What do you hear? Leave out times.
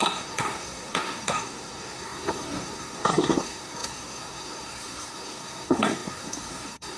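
Sharp, irregular metal clinks and knocks, some ringing briefly, from tools and parts being worked while an old rusty submersible water pump is taken apart, with a few short scraping rattles.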